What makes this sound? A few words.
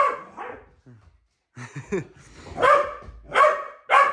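dog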